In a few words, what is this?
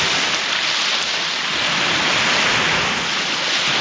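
sea waves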